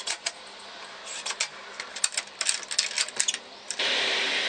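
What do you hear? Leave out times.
Wooden double gate being closed and fastened: scattered knocks of wood and clacks of metal bolts and latch.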